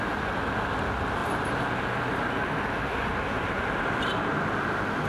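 Steady, even rush of road and wind noise from a moving car.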